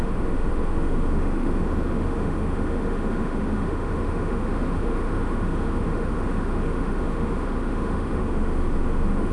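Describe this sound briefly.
Vehicle engine idling, heard from inside the cab: a steady low rumble with a faint hum that swells slightly a couple of times.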